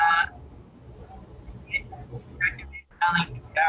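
Speech over a poor video-call connection, breaking up into short broken fragments with gaps and a brief dropout between them.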